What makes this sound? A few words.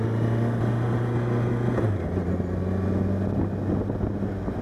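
motorcycle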